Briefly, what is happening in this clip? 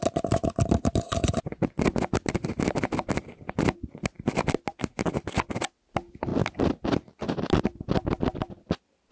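Long fingernails tapping rapidly on a paper cup, with a faint steady tone under the tapping.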